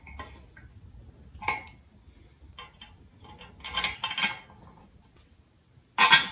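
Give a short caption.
Irregular sharp metal clinks and taps, a dozen or so spread unevenly with gaps between, some ringing briefly: a steel drift and hardware knocking against a cast-aluminium oil pan while the pan gasket is lined up on an LS engine block.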